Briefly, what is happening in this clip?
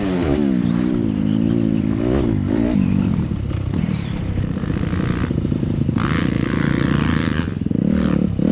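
Motocross dirt bike engine revving up and down again and again as the rider accelerates, shifts and slows through the track's turns, heard close from the bike, with the buffeting and clatter of riding over rough dirt.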